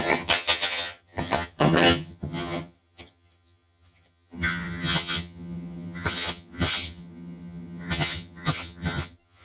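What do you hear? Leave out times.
Hand metalworking on a small steel lever: scattered sharp taps and scraping strokes, a brief motor whirr that falls in pitch, and a run of rubbing strokes against sandpaper.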